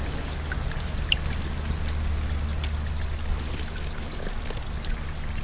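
Steady rushing wash of seawater over a pebble shore, with a few faint clicks.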